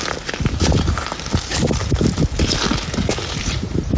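Footsteps on a stony, pebbly shore: irregular crunches and clacks of stones shifting underfoot, about two steps a second.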